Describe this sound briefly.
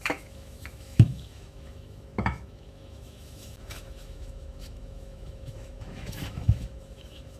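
Dough being rolled thin with a wooden rolling pin and handled with gloved hands on a plastic-covered table: irregular knocks and taps, some in quick clusters, over a faint steady hum.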